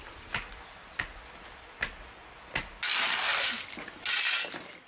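Four sharp, separate knocks, then a shovel blade scraping and scooping into gravel twice, loud and gritty.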